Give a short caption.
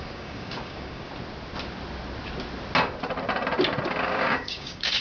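Handling clatter.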